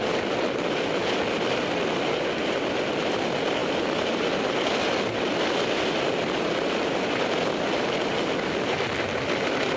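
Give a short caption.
Steady rush of wind over a bike-mounted camera's microphone, mixed with mountain-bike tyres rolling on a loose, dusty dirt road while riding fast.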